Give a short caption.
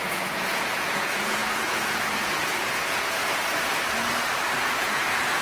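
O scale model train running on its track: a steady rushing hiss of wheels on rail and electric motor, with a faint hum underneath.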